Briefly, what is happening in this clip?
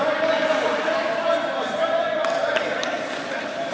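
Voices echoing in a large indoor ice rink.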